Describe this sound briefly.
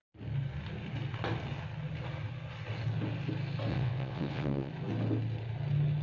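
Strawberries and sugar cooking in a stainless-steel pot over a gas flame: a steady sizzle with a low hum.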